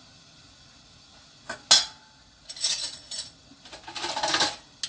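Kitchenware being handled off to the side of the pan: two sharp knocks about two seconds in, then several short clattering and scraping noises and a couple of clicks near the end.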